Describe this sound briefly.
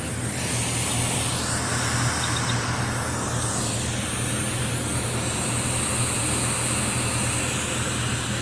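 Steady hiss of a hot air rework station's airflow, rising and falling a little.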